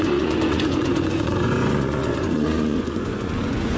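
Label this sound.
dirt bike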